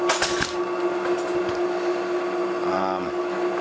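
WEN 4214 variable-speed drill press running, giving a steady hum with a whine, with a few sharp knocks about half a second in.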